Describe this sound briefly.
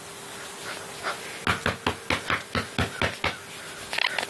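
A hand patting a dog during a belly rub.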